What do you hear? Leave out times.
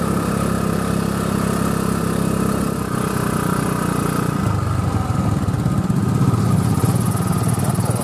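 Motorcycle engine running steadily while the bike is ridden along a road.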